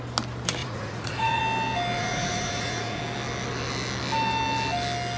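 Cordless electric pet hair clipper switched on about a second in and running with a steady buzzing whine as it trims a cat's fur. Its pitch shifts between two steady notes. Two small clicks come just before it starts.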